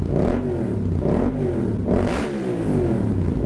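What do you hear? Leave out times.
Yamaha MT-07's parallel-twin engine revved over and over through an aftermarket slip-on exhaust, the pitch rising and falling with each blip of the throttle.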